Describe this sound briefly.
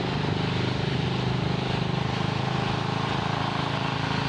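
Small engine of a narrow fiberglass motor boat (bangka) running steadily under way on the river.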